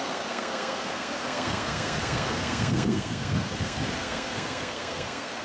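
Wind buffeting the microphone over a steady rushing noise, with a louder low gust about halfway through.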